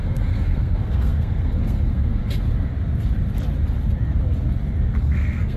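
Outdoor ambience: a steady low rumble with a bird calling briefly, once about half a second in and again near the end.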